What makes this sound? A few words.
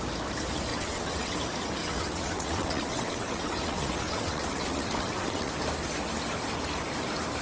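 background noise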